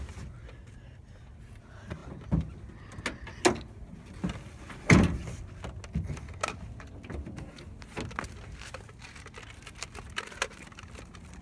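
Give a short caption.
Irregular knocks and clatters, with a stretch of rustling, from things being handled in a pickup truck's bed close to the microphone.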